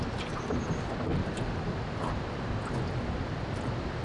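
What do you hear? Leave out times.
Steady wind noise buffeting the microphone over open water, broken by a few light knocks.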